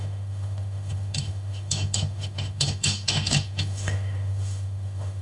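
Ratchet clicking in quick, irregular runs as a 15 mm socket works the windshield wiper arm nut, with metal tool clicks. A steady low hum runs underneath.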